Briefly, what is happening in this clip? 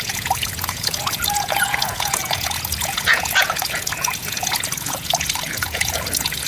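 Water trickling and splashing from a clay pot over rocks into a small pool, a little garden waterfall.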